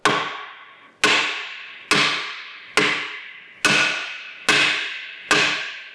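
Hammer blows on a cast-iron Monarch 612 lathe tailstock: seven sharp, evenly paced strikes about one a second, each ringing out and dying away. The blows are an attempt to break loose a seized part inside the tailstock that has not budged.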